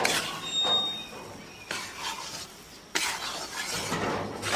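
A metal spatula scrapes and stirs wheat flour being roasted in a steel kadhai. It makes irregular scraping strokes against the pan, roughly one a second.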